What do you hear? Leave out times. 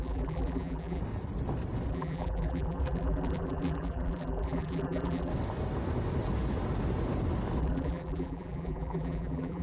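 Off-road vehicle driving along a rough, muddy forest track, heard from inside the cab: a loud, steady mix of engine and tyre noise, strongest in the low range.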